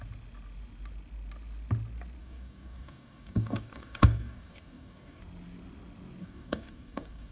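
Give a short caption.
Rolleiflex Standard twin-lens reflex camera being worked by hand: scattered small mechanical clicks and handling noise.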